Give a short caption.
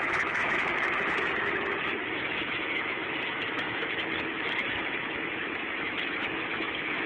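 John Deere 6930 tractor's six-cylinder diesel engine running steadily under ploughing load, heard from inside the cab.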